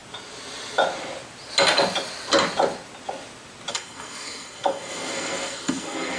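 Lathe four-jaw chuck turned by hand while a part is centered against a dial indicator. It gives scattered mechanical clicks and clinks, with a quick cluster of sharp, ringing metallic clicks about one and a half to three seconds in.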